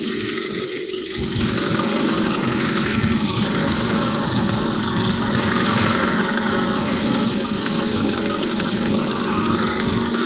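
Isuzu D-Max diesel engine idling steadily in sub-zero cold. Its fuel filter, clogged by frozen diesel, is being warmed with steam from a pressure cooker.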